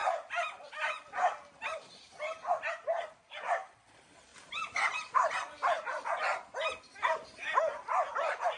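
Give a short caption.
A pack of dogs barking and yipping excitedly, many barks overlapping in quick succession.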